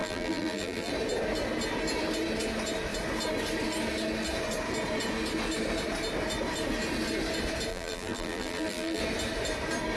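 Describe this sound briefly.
Freight train tank cars rolling past over a grade crossing, their wheels running on the rails in a steady rumble. The crossing bells, including a Safetran mechanical bell, ring without a break in a quick, even beat.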